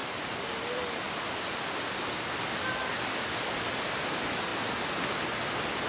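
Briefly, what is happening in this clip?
Rushing stream cascading over rocks, a steady, even roar of water.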